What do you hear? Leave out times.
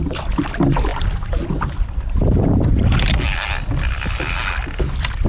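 Wind buffeting the microphone on a fishing kayak at sea, with splashing water and short knocks of gear against the hull.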